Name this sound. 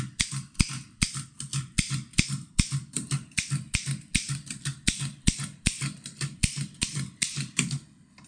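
typewriter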